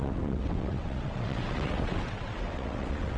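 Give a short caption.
Sea surf breaking and washing up a sandy shore, with wind buffeting the microphone in a heavy low rumble.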